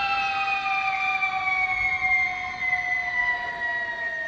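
One long held electric-guitar note, sliding slowly and steadily down in pitch like a whammy-bar bend.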